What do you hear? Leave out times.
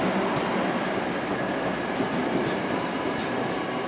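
Passenger train coaches rolling past close by on the track, with steady wheel-on-rail noise and brief high wheel squeals now and then.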